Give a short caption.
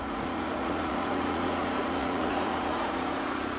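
Handheld cable locator receiver giving two short beeps, each sliding up quickly to a steady tone, as it picks up the sonde pulled through the buried pipe.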